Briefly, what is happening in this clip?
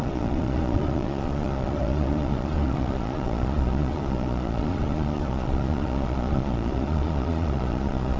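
A cricket chirping.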